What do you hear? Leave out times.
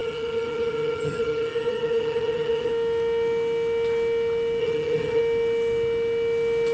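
Stovetop whistling kettle whistling on a wood-fired cook stove.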